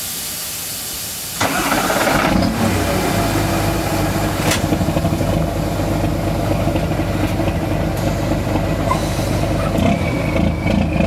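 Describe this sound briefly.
A hiss.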